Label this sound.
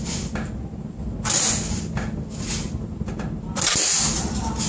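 airsoft rifle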